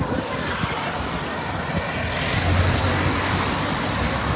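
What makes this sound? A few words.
vehicle engine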